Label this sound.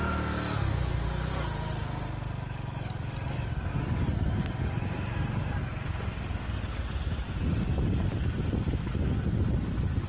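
engine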